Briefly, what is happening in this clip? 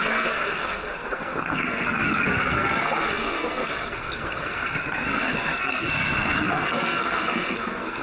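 Scuba regulator breathing heard underwater.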